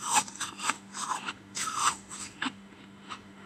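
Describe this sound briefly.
Spoon scraping and scooping through thick freezer frost: a long run of short, crisp crunches.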